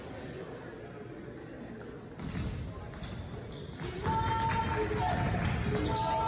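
A basketball game in a gym: the ball bounces on the hardwood floor amid the shouting voices of players and spectators, which get louder about halfway through.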